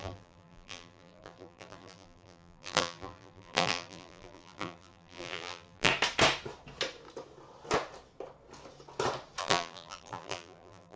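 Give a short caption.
Hands opening a boxed hockey card product: cardboard sliding and a lidded inner case being handled, a string of irregular knocks, taps and scrapes.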